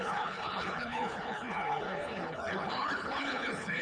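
Speech only: a man talking continuously, with background chatter.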